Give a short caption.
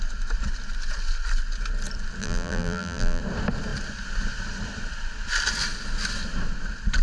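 Wind buffeting the microphone with a steady low rumble, over scattered knocks, scrapes and rustling of dry palm fronds and bark as a climber works up the trunk on a rope.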